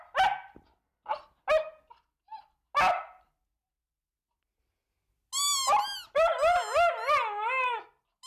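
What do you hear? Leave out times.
Cocker spaniel barking in repeated bouts, some calls drawn out and falling in pitch like a howl.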